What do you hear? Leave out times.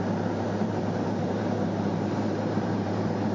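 Steady drone of a Cessna Silver Eagle 450's turboprop engine and propeller in cruise, heard from inside the pressurised cabin along with airflow hiss.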